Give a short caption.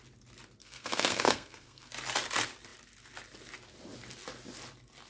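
A packaging bag being crinkled and torn at by hand, in irregular rustling bursts.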